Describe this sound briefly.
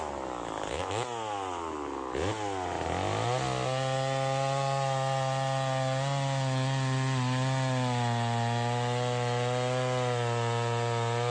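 Lombard two-stroke chainsaw with a freshly sharpened chain running at full throttle and cutting through a log.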